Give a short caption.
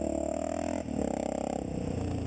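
Yamaha XT600's single-cylinder four-stroke engine running hard under way, its revs rising and falling with the throttle, heard close from the rider's helmet. Short clattering knocks come through as the bike rattles over the gravel track.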